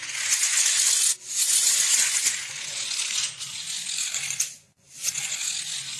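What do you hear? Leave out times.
Small wooden dominoes toppling in long chains, a rapid dense clatter of little clicks that swells and fades as each run spreads. It is broken by a few brief gaps between runs.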